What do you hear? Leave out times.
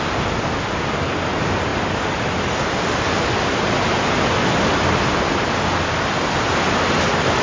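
Sea surf washing ashore: a steady rushing that swells and eases slowly.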